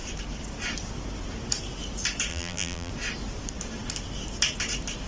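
Knitting needles clicking and scraping softly as knit stitches are worked, a run of faint, irregular ticks.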